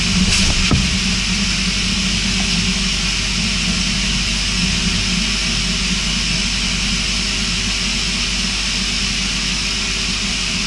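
Passenger train running at speed, heard from inside the carriage: a steady low rumble with a hiss of wheels on rail, broken by a sharp knock about half a second in, then slowly getting quieter.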